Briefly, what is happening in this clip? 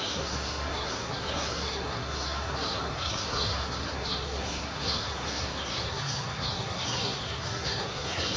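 Outdoor woodland ambience.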